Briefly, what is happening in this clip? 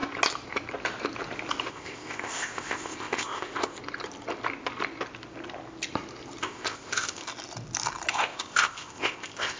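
Close-up mouth sounds of biting into and chewing crispy Jollibee fried chicken: the breaded skin crunches in a dense, irregular run of crackles.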